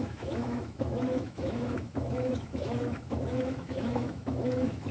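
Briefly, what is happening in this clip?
Consul 13 kg top-load washing machine agitating a duvet in water.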